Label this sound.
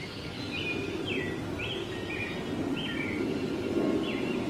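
bird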